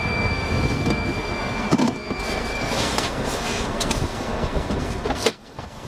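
Strong storm wind and rain rushing around a parked vehicle, with a windshield wiper sweeping and scattered knocks. A steady high-pitched tone sounds until about two and a half seconds in, and the rushing noise drops off abruptly for a moment near the end.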